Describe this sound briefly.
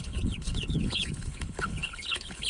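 A group of month-old chicks peeping steadily while they peck at pelleted chick feed, with many short, falling chirps overlapping.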